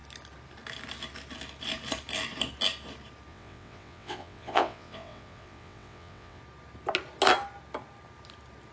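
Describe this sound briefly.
Close-miked chewing of extra-crispy fried chicken and fries, mostly quiet mouth sounds.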